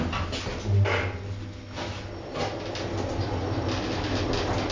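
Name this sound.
lift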